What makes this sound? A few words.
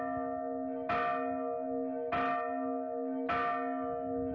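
church bell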